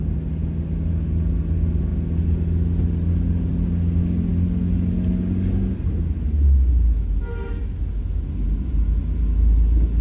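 Vehicle engine running with a low road rumble, its steady hum rising slightly and then dropping away about six seconds in. A short horn toot sounds about seven and a half seconds in.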